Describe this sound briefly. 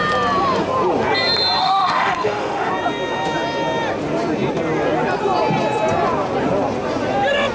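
Spectators chatting and calling out over one another in the stands of a football game.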